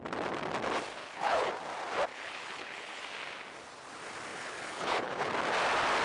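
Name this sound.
wind noise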